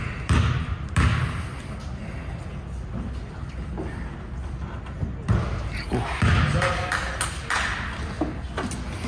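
A basketball bounced three times on a gym floor, about two-thirds of a second apart, as a player dribbles at the free-throw line before shooting. Later comes a louder knock among scattered voices in the gym.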